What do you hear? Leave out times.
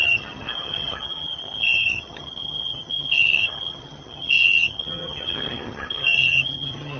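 Crickets chirping.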